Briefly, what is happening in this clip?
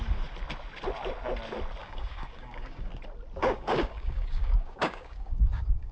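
Brushless electric motor of a Pro Boat Sonicwake V2 RC speedboat (Rocket 1700KV on 6S).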